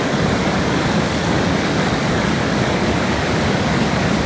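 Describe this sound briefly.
Ocean surf breaking and washing up a sandy beach: a steady, unbroken rush of noise with no clear rise and fall of single waves.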